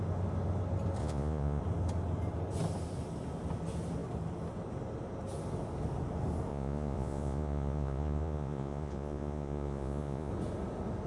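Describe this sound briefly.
Truck engine running steadily with a low drone, heard from inside the cab while driving.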